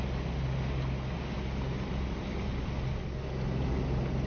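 Boat's outboard motor running steadily as the boat travels, a constant low hum under a rushing hiss of wind and water.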